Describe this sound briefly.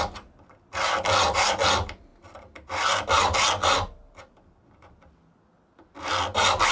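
Triangular saw file being pushed across the steel teeth of a Spear and Jackson crosscut hand saw.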